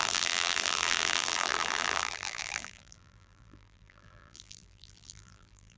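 Tap water gushing into a plastic basin of swamp eels, which fades out about two and a half seconds in. After that, quieter sloshing and dripping as hands rub the eels in the water.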